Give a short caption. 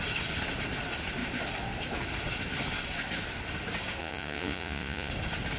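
Passenger train coach running fast on jointed track, heard at the coach window: a steady rush of running noise, with the wheels clicking sharply and irregularly over the rail joints.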